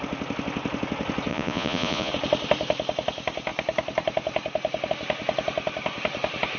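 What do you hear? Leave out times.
Engine-driven circular saw bench ripping a waru (sea hibiscus) timber, the engine running steadily with a rapid even pulse under the blade's cutting noise, which grows louder and eases off a few times as the cut goes on.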